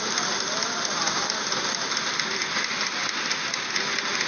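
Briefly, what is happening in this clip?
Computerized glove knitting machine running: the carriage shuttles across the needle bed as it knits a glove, making a dense, steady, fast clatter of needles and cams.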